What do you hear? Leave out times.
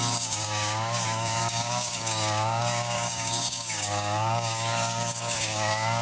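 Backpack brush cutter's engine running at high revs while cutting grass.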